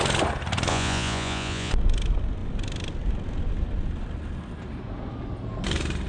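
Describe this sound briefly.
Mini bike's small engine running as it is ridden off.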